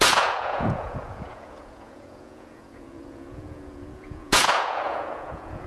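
Two shots from a Walther P22 .22 pistol, about four seconds apart, each sharp crack trailing off in a long echo.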